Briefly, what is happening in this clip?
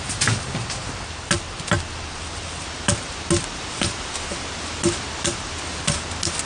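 Wood being chopped with a blade tool.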